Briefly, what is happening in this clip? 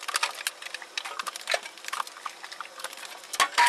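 Laundry being handled: a plastic laundry basket and clothes rustling, clicking and knocking as they are tipped out.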